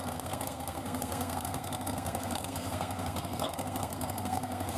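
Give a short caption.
Modified 4x4 pulling truck's engine running steadily and loud.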